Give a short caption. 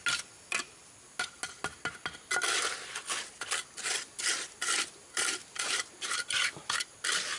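Steel trowel scraping and smoothing wet cement mortar in short strokes.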